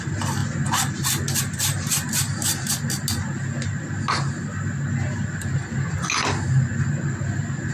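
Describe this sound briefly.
Metal mesh flour sieve being shaken and tapped as gram flour is sifted into a plastic bowl.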